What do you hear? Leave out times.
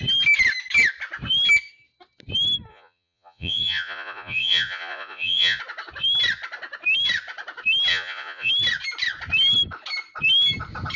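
A young grey francolin (Dakhni teetar) calling over and over in short, sharp, high calls.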